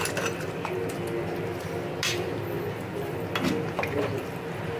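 Steel ladle stirring rice into a wet vegetable gravy in a large aluminium pot, with a sharp clink of the ladle against the pot about two seconds in and a few lighter knocks a little later, over a steady background hum.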